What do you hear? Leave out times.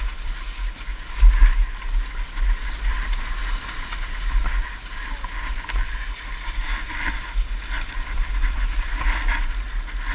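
Wind buffeting a helmet-mounted action camera's microphone as a downhill mountain bike rolls fast over a trail of dry fallen leaves, with tyre and leaf noise and a few sharp knocks from bumps.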